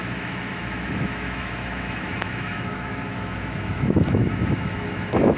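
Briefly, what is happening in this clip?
Steady drone of a fishing vessel's engine.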